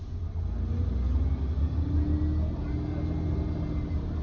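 Cabin sound of a MAN 15.220 city bus under way: its six-cylinder diesel drones low and steady, getting a little louder about a second in, with a faint whine rising in pitch over it.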